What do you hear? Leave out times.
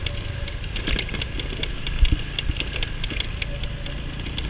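Irregular rattling and knocking from a motor scooter and its mounted camera jolting over a rough dirt road, over a steady low rumble.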